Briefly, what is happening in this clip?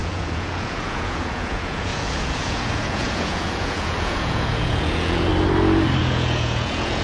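Road traffic going by: a steady rumble of passing vehicles that swells and fades.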